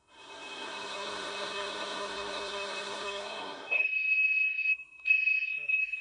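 Induction bearing heater humming at mains frequency as it heats a ball bearing, starting about half a second in. The hum stops about four seconds in and the heater gives two long, high beeps, its signal that the bearing has reached its set temperature of 110 °C.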